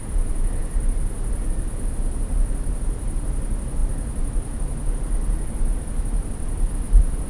Wroclaw, crickets - crickets and motorway
crickets and motorway